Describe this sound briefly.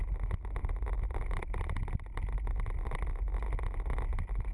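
Steady low wind rumble on the microphone and tyre noise as a 29er mountain bike rolls fast down a loose gravel trail, with continual small rattles from the bike over the rough surface.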